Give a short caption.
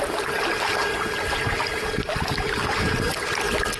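Water sloshing and splashing against a camera held at the waterline as a kayak passes.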